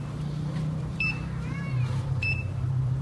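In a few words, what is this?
water detector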